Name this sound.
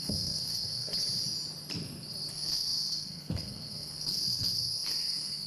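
bells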